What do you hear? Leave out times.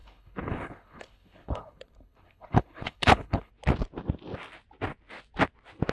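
Fingertips rubbing and scratching in the silicone ears of a DuoPop 2.0 binaural microphone for finger ear-cleaning ASMR: a close, irregular run of crackling scrapes and rustles.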